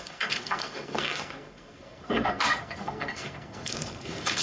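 Scattered light knocks, clicks and rustling of someone moving about and handling things in a small room, with a sharper knock about two and a half seconds in and a quick run of clicks near the end.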